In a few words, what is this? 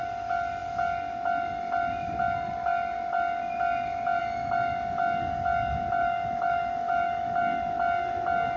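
level crossing bell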